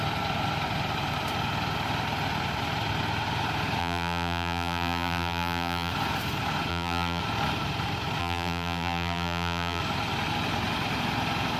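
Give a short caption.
Diesel engine of a loaded Dongfeng Trường Giang log truck running steadily at low speed as it works along a rough dirt track.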